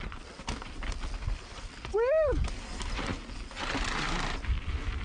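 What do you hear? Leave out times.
Mountain bike rolling down a rough dirt and rock trail, heard on the rider's action camera.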